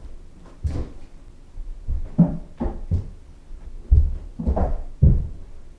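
A run of dull thuds from feet landing and pushing off a carpeted floor and hands and feet striking a wooden coffee table during vaults and spins. The loudest thud comes a little past three and a half seconds in.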